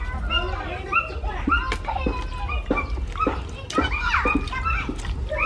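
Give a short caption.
Hands swishing and splashing water lily stems and herbs in a steel bowl of water, with short sharp splashes and knocks. Voices talk throughout in the background.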